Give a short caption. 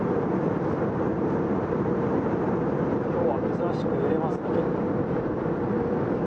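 Airbus A320 cabin noise in flight: a loud, steady rush of engines and airflow with a constant hum underneath.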